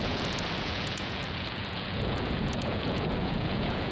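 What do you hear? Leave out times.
Thunderstorm.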